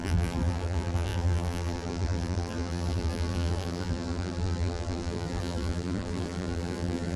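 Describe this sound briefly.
Wind rumbling on the microphone over lake water lapping against a small boat, steady throughout.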